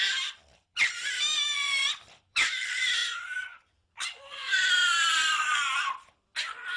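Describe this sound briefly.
Cat yowling, over and over: a few short calls.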